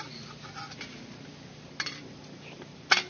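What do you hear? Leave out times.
Two people eating watery rice by hand from steel bowls: a few sharp wet mouth smacks and clicks.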